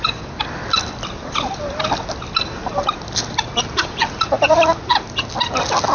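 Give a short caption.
Flock of hens clucking softly while feeding on scattered grain, with many quick ticks of beaks pecking at the ground and short clucks scattered throughout.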